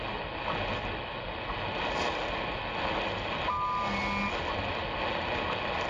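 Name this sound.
shortwave radio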